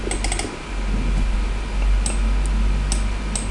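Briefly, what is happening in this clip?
Computer mouse clicking.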